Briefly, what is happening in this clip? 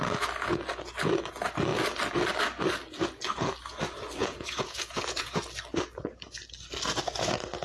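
Close-miked crunching and chewing of crushed, refrozen ice in the mouth.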